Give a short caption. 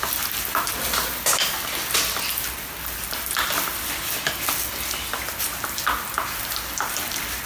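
Avocado being mashed in a bowl with a plastic utensil.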